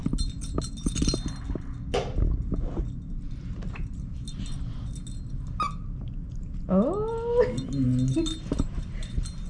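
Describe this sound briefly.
A shepherd-mix dog chewing and tugging at a plush Christmas toy, with rustling and the metallic jingling of a small bell and collar tags.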